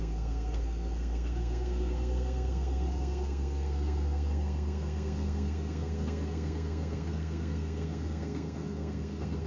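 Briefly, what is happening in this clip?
A road vehicle's engine heard from inside the cab while driving.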